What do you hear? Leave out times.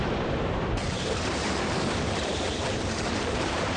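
Tornado wind noise: a loud, dense rushing rumble with a strong low end.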